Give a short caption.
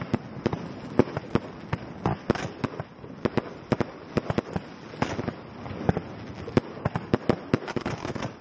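Fireworks display.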